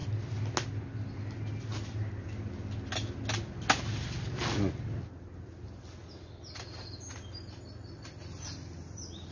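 A handful of sharp snips from long-handled loppers cutting through conifer branches, the loudest about three and a half seconds in, over a low steady hum. Small birds chirp in the second half.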